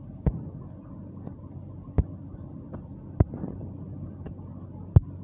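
Sharp taps on a smartphone's touchscreen, four loud ones a second or two apart and a few fainter ones, over a steady low hum of background noise.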